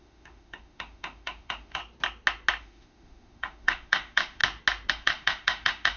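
Light hammer taps seating the key into the keyway of an engine's crankshaft snout. First comes a run of about ten taps that grow louder, then after a short pause a faster, even run of about sixteen taps at roughly six a second.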